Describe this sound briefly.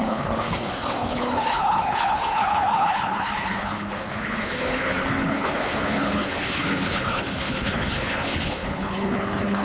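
Rear-wheel-drive saloon cars drifting, among them a BMW E30 and a Mercedes 230E: engines revved hard, rising and falling again and again, while the tyres squeal as they slide through the corner.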